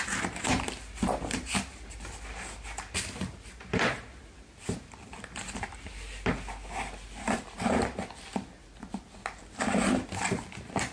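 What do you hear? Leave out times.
Scissors cutting and tearing packing tape along the seam of a cardboard box, with the cardboard and tape crinkling. Irregular snips and rips come and go.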